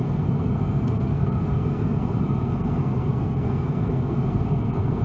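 Inside the cabin of an Airbus A340-600 in flight, its Rolls-Royce Trent 556 engines and the airflow make a steady, low-pitched noise, with a faint steady whine above it.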